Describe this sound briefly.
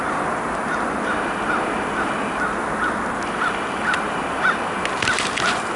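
Pileated woodpecker chiselling into a dead tree.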